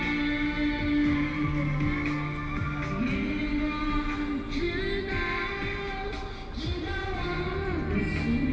Lishui Road, Shanghai - singing
People singing in the street, Traffic Sound, Binaural recording, Zoom H6+ Soundman OKM II ( SoundMap20131127- 6 )